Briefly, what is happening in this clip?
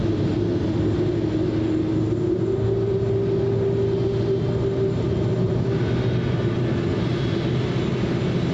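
Airbus A380's Engine Alliance GP7200 turbofan starting up.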